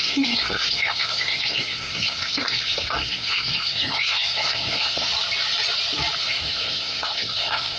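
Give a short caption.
Ginger-garlic paste frying in hot oil in a clay karahi. A loud sizzle starts suddenly and slowly dies down, with crackling and a spoon scraping as it is stirred.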